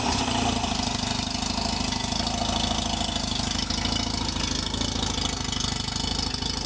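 Mazda 13B two-rotor rotary engine idling steadily with a fast, even pulsing note, carbureted, its ignition fired by a Megasquirt2 from a modified crank angle sensor on its first run.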